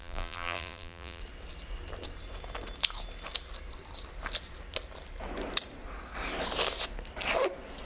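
Close-miked biting and chewing of fried pastry, with irregular crunches and crackles as the fried crust is torn and eaten.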